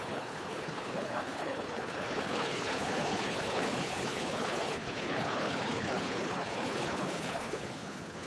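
Surf breaking and washing up a sandy beach: a steady rushing wash that swells about two and a half to four and a half seconds in, then eases a little.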